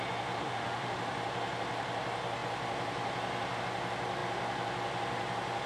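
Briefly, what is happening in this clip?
Steady hum and whir with a constant mid-pitched tone, from a conventional-line electric train standing at a station platform.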